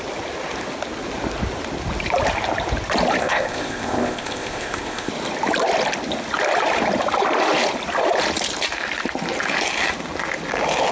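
Feet wading through a shallow stream, sloshing and splashing in irregular bursts over the steady rush of flowing water.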